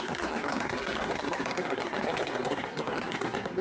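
Firecrackers going off on the ground, a rapid, irregular run of many small crackling pops.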